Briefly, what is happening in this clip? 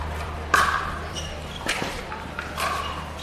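Pickleball rally.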